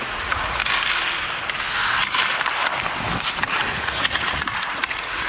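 Ice hockey skate blades carving and scraping on the ice during a rush up the rink, with several sharp clicks of the stick on the puck as it is carried in on the net.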